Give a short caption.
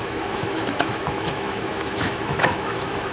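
A steady low hum, with a few light clicks and taps scattered through it.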